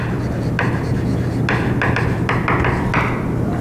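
Chalk writing on a blackboard: a quick, irregular run of sharp chalk taps and short scratching strokes as a word is written.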